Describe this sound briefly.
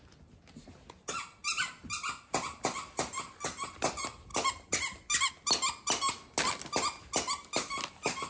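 A squeaky dog toy squeaked over and over as a dog chews it.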